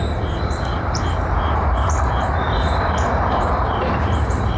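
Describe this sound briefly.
Evening insect chorus: a steady, evenly pulsing high chirping, with scattered short bird chirps and a few brief sliding calls over a low background rumble.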